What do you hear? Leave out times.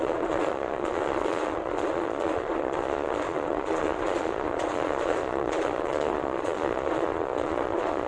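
Duronto Express running at speed over a steel truss railway bridge, heard from inside the coach: a loud, steady rumble of wheels on rails with a dense, rapid clatter.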